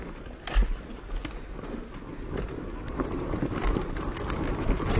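Footsteps and scuffs on a dirt jungle trail, with irregular knocks, the sharpest about a second in and more near the end. Behind them runs a steady high-pitched insect buzz.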